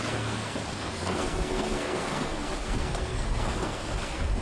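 A rigid inflatable dive boat's engine running as it crosses open sea, mixed with waves sloshing and wind buffeting the microphone.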